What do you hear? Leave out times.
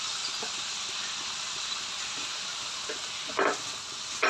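Small squid frying in a pan with freshly added seasoning, a steady sizzle.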